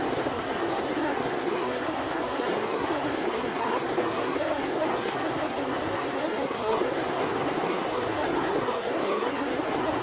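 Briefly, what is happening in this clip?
Steady rushing roar of whitewater pouring through a river hole.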